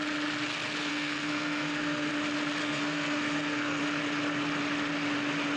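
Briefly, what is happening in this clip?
DCB high-performance powerboat running flat out at over 100 mph: a steady engine drone under a loud rush of wind and water.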